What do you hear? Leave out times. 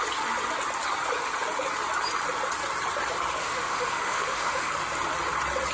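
Running water trickling steadily.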